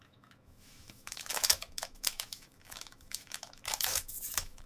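Blue metallic foil trading-card pouch crinkling and being torn open by hand. A quick run of sharp crackles starts about a second in.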